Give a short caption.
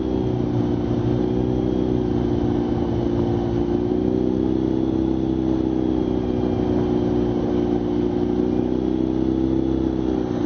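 Outboard motor of a coaching launch running steadily at cruising speed.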